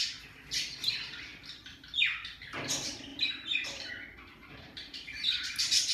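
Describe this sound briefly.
Pacific parrotlet chirping and squawking: clusters of short, high, harsh calls that keep coming with only brief pauses.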